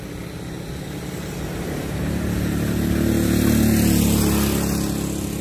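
Motor vehicle engine running steadily, growing louder about one and a half seconds in, loudest near the middle and fading again, as a vehicle passes close by.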